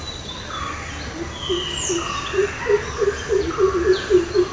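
Birdsong: several birds calling with high chirps and whistles, and from about halfway in a quick run of short, low repeated notes, about five a second.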